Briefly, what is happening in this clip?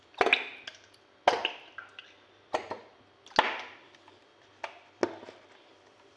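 Plastic squeeze bottle of tamarind paste being squeezed over a pan.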